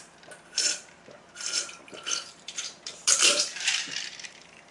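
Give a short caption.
Close-miked mouth sounds of someone eating and drinking.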